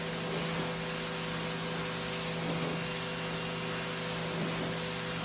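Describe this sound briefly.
Pressure washer running steadily: a motor-driven pump hums under the hiss of water spraying from the wand onto a rug to flood it.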